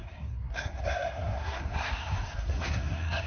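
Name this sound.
RC car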